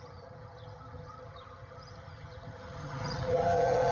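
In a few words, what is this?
steam whistle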